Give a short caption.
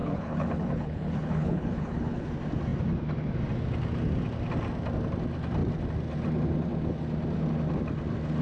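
Snowmobile engine running as it rides across the ice, with a steady rush of wind and track noise.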